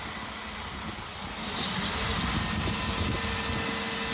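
The engine of a truck-mounted Fassi knuckle-boom crane is running as the crane works, a low rumble that grows louder about two seconds in. A steady whine joins in at about the same point.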